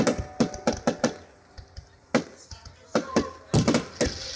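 Aerial fireworks bursting overhead: a quick, irregular string of sharp bangs and pops, several coming close together, with the loudest cluster near the end.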